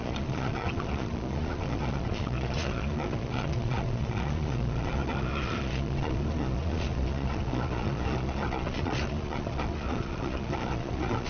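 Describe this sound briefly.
Fine steel #8 nib of a Jinhao X159 fountain pen scratching faintly across grid paper in short, irregular strokes as words and zigzag test lines are written. A steady low hum runs underneath.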